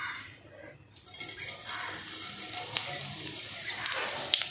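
Whole cumin seeds sizzling in hot mustard oil as a tempering (phoron). A steady sizzle starts about a second in, with scattered small pops and crackles.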